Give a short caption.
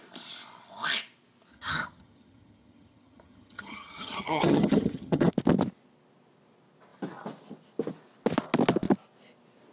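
Handling noise on the camera's own microphone as it is grabbed and thrown: irregular knocks, thuds and rubbing.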